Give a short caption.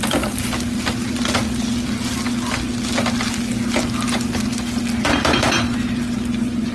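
Rice noodles being stirred and tossed in a wok-style pan with a spatula: light scraping and scattered clicks.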